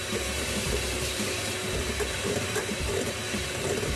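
Handheld electric mixer running steadily, its twin beaters whisking egg batter in a stainless steel bowl, a constant motor whir with a thin high whine.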